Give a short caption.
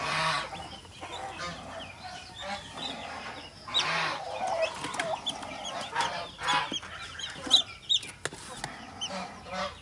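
Poultry clucking.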